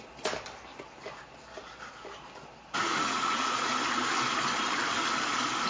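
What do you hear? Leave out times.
A few light clicks and knocks.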